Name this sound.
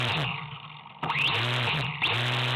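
RC airboat propeller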